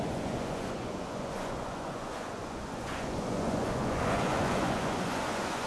the sea after a stormy night, after a big wave, the recordist hits the ground
Milazzo ME, Italy